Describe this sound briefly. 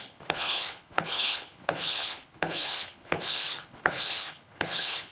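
Steel card scraper in a wooden holder pushed in quick, even strokes across a wooden board, about ten in all, each a short hissing scrape that starts with a light tick as the blade bites. The blade is cutting fine shavings rather than just rubbing.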